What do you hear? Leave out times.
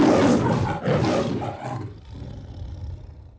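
The Metro-Goldwyn-Mayer logo's lion roar: two loud roars in quick succession, a quieter stretch.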